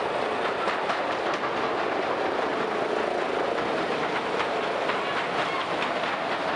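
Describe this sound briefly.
Fairground ride running: a loud, steady clattering rumble, dense with small clicks, as the cars roll over the wooden plank track.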